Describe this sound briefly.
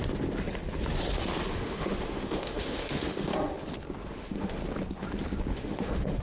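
Mountain bike rolling down a dirt trail strewn with dry leaves: tyre rumble and crunch, with frequent irregular clicks and knocks as the bike rattles over bumps and roots.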